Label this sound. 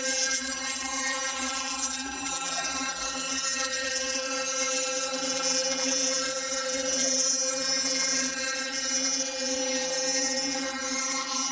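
CNC milling machine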